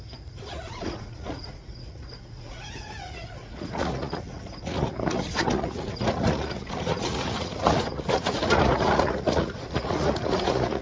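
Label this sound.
tarp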